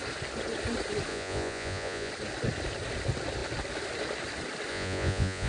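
A geyser erupting, its jet of boiling water and steam making a steady splashing rush. A low rumble comes up near the end.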